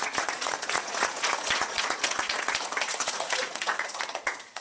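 Audience of children applauding, a dense round of clapping that thins out after about four seconds into a few last separate claps.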